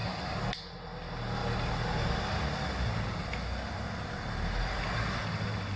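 Low, steady rumble of road traffic, with one sharp click about half a second in.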